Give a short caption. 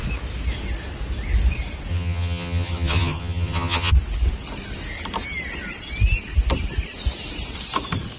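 Soft taps, clicks and rustles as hands handle fresh flowers in a wicker basket and a wooden cutting board on a wooden table. A few bird chirps come in between.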